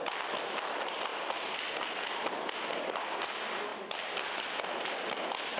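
Schuhplattler dancers slapping their hands against their thighs, lederhosen and shoe soles and stamping on the floor, a dense, fast clatter of slaps and thuds.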